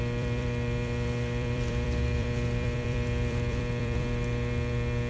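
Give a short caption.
Steady low electrical hum with evenly spaced overtones.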